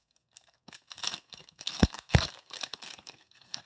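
Foil wrapper of an Upper Deck hockey card pack being torn open and crinkled, with two low thumps close together about two seconds in.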